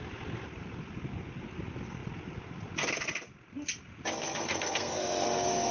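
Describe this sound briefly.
Shredded-textile sofa stuffing being pulled and packed by hand, a rough rustling under a run of sharp clicks and knocks that come in quick bursts.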